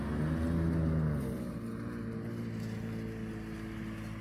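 Toyota Tacoma TRD Off-Road pickup's engine under load in sand, revving. About one and a half seconds in it eases off and falls in pitch, then runs steadily at lower revs.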